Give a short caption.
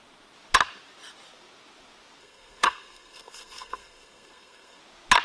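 A cleaver chopping through raw chicken onto a wooden board.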